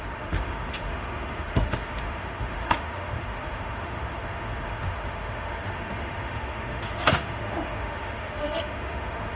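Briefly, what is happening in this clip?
Kick scooter clacking and knocking on a concrete patio as it is hopped and its handlebars spun: about ten separate sharp knocks spread out over the stretch, over a steady low rumble.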